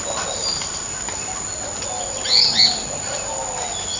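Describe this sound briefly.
Birds chirping and calling against a quiet rural background.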